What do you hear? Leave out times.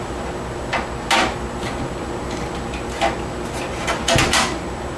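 Irregular metallic clicks and clinks as a 120 mm case fan is set into a steel PC case and its mounting screws are started with a screwdriver.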